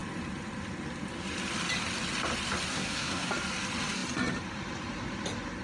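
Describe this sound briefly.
Green vegetables sizzling in a hot wok, stirred with a metal spatula that clicks and scrapes against the wok.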